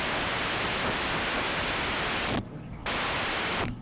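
Loud, even static hiss on the recording, cutting out briefly about two and a half seconds in and again near the end.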